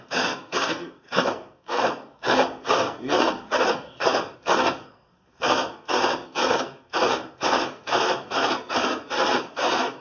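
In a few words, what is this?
hole saw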